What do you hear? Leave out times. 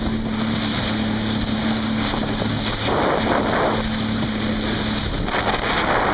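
Jet ski engine running at speed, a steady drone under rushing spray and wind buffeting the microphone.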